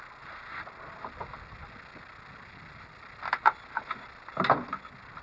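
Small boat drifting on calm water, a faint even background, broken by two short clusters of sharp knocks and clicks about three and a half seconds in and again just before five seconds in.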